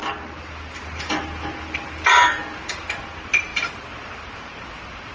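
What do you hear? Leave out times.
Metal clanks and clinks as an engine casting with its cam gear is shifted and set in place on the steel bed of a hydraulic floor press.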